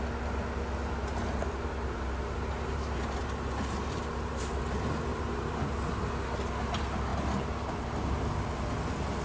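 Jeep Wrangler engine running steadily, with a few light clicks.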